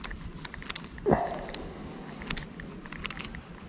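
Fishing rod and reel handled during a lure retrieve: faint, irregular clicking throughout, with one brief louder rustle a little over a second in.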